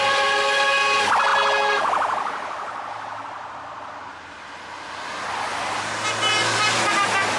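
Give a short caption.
A convoy of tow trucks driving past, the drivers sounding their horns: several long blasts over the low running of the truck engines and the swelling noise of passing vehicles.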